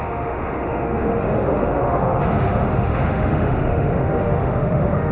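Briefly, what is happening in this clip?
Steady, muffled rushing rumble of water streaming past an underwater camera beneath a sailing catamaran under way.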